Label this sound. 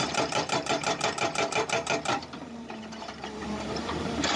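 hydraulic breaker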